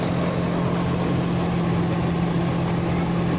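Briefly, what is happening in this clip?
Engine-driven rice huller running steadily while paddy is fed through it: a continuous engine drone with a constant hiss over it.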